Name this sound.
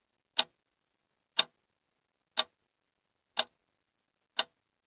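clock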